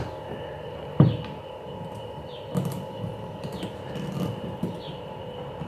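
Small clicks and scrapes of a screwdriver and fingers working a sanding belt into the clamp of a 3D-printed plastic sanding bow, with two sharper clicks about half a second and a second in, over a faint steady high hum.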